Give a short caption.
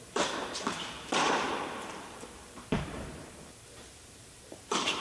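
A tennis ball struck by rackets and bouncing on an indoor hard court through several rallies: sharp pops in irregular groups, each ringing on in the echoing hall.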